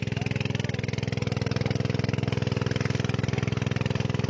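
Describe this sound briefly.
An engine running steadily at one constant speed, a low even drone with no change in pitch.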